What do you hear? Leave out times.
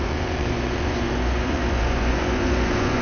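Loram rail-grinder train rolling past, its diesel engines droning steadily over wheel and rail noise.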